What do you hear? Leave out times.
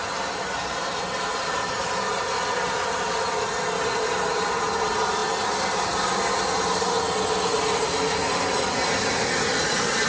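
Rebuilt Southern Railway Battle of Britain class steam locomotive 34053 'Sir Keith Park' moving slowly up to and alongside, its steady hiss and hum growing louder all the way.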